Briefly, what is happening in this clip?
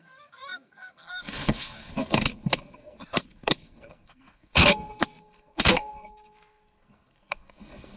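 Canada geese honking, the calls growing louder and more frequent as the flock comes closer.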